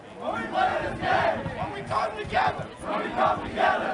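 A football team huddled together chanting in unison: a string of rhythmic group shouts, about two a second.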